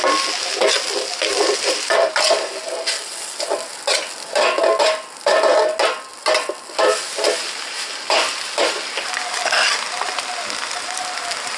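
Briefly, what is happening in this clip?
Chopped medu vada pieces and vegetables sizzling in a steel wok.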